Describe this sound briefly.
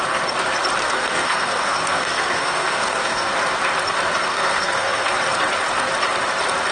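Milling machine running.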